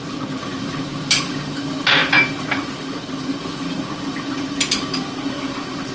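Metal spoon clinking against a glass bowl and the wok while vinegar is spooned into stir-fried vegetables. A handful of sharp clinks, the loudest about one and a half seconds in ringing briefly, over a steady low hum.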